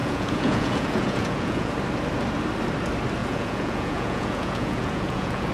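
The Big Chute Marine Railway's boat carriage rolling slowly on its rails, a steady, even rumble with no distinct knocks.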